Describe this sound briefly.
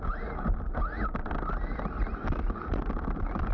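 Team Magic E6 III BES electric RC truck heard from its own onboard camera as it drives over grass: a motor and drivetrain whine that wavers in pitch with the throttle, over loud rushing noise from the tyres and grass, with frequent sharp knocks from the chassis bouncing.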